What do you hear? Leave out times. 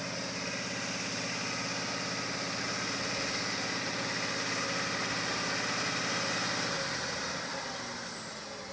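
Heavy water truck's diesel engine running steadily at raised revs while water jets hiss from its spray heads.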